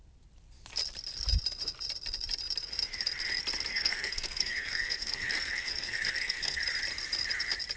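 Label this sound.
fishing reel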